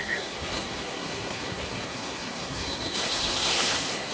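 Small birds chirping briefly near the start over outdoor background noise, then from about three seconds in a crinkly rustling of a plastic bag being handled.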